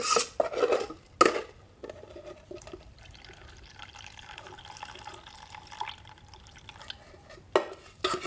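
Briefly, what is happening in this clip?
A metal ladle clinking and scraping against a stainless mesh strainer and the pot as sauce is ladled and strained, with liquid dripping. The knocks come scattered.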